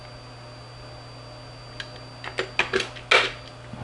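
Computer keyboard keystrokes: a short run of clicks in the second half, the last and loudest about three and a half seconds in as the command is entered. A steady low hum with a faint high whine lies under it.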